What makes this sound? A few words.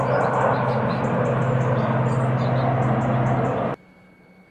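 helicopter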